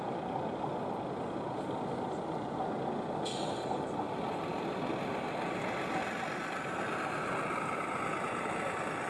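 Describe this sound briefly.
Steady, even noise of a busy exhibition hall while a model train runs past on the layout.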